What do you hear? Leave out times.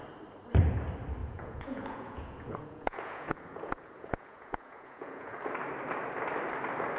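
Table tennis play.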